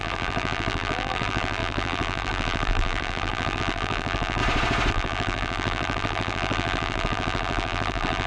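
Woodland Mills HM126 band sawmill's engine idling steadily with an even, rapid beat, the head standing still and not cutting. A brief knock about two and a half seconds in and a smaller one about four and a half seconds in.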